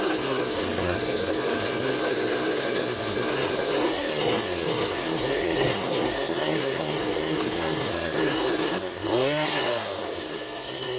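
Stihl MS180's small two-stroke engine idling while it warms up after a cold start, its pitch wavering under light throttle blips. Just after nine seconds in there is one short rev that rises and falls. The newly fitted chain spins without the howl of an over-tight chain; the owner judges its tension good.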